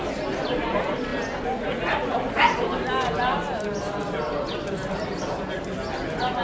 Rue du Commerce, Aix-les-Bains, France - Bar du Marché
Jour de marché la très animée rue du commerce avec la terrasse du bar du marché, un joueur de hand pan se prépare.